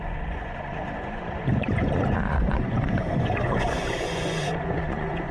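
Scuba diver's breathing heard underwater: an irregular gurgle of exhaled regulator bubbles a couple of seconds in, then a short hiss, over a steady low hum.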